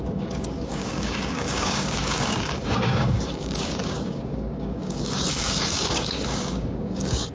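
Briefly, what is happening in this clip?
Green onions being cut with a knife on a wooden cutting board: irregular crunching cuts and scrapes.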